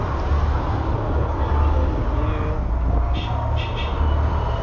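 Steady wind rumble on the microphone while riding an e-bike, with a few short faint sounds about three and a half seconds in.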